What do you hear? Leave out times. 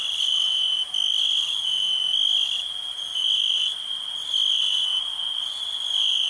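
Night-time insect chorus.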